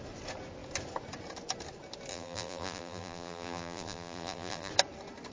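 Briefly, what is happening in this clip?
Scattered light clicks and taps of long white tongue-and-groove cladding boards being handled and laid out by hand on plastic stools.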